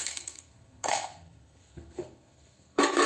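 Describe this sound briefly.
Clicks, knocks and metallic clattering from light fittings being taken apart by hand and with a screwdriver: plastic covers and an aluminium lamp housing handled and knocked about.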